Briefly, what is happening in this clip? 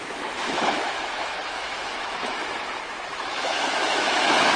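Sea waves breaking and washing on a shore.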